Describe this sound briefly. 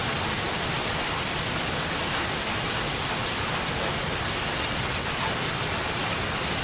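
Heavy rain falling steadily: a dense, even hiss with scattered drop ticks.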